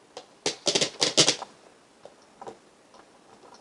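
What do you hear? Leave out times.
Scattered light clicks and scrapes of a steel guitar string and small hand tools being handled at an electric guitar's headstock.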